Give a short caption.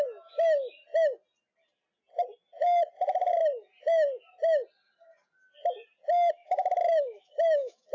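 A 5.5-month-old Malaysian-strain spotted dove (cu gáy) of the 'thúc gù' cooing line, cooing repeatedly. Each phrase is a few short coos around one longer, falling coo.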